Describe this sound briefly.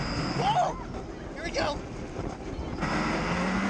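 Pantheon launched roller coaster heard from a seat on the moving train: constant wind rush over the microphone and the rumble of the train on the track. Riders yell several times.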